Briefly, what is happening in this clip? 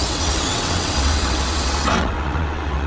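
Hydraulic machinery running with a steady low hum while its cylinders are worked. High-pitched squeals slide in pitch and stop abruptly.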